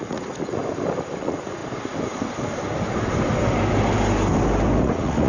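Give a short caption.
InterCity 125 High Speed Train passing slowly with its Class 43 power cars' diesel engines at idle.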